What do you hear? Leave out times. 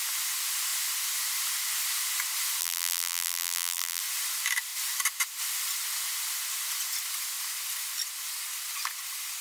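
Steady hiss with short, sharp clicks and knocks scattered through it.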